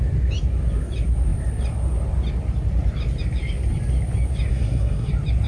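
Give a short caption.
Small birds chirping in short, scattered calls throughout, over a steady low rumble of outdoor ambience.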